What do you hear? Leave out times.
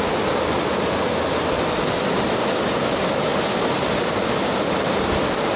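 Floodwater rushing: a steady, unbroken noise of moving water.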